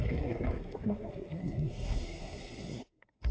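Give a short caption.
Scuba diver breathing through a regulator underwater.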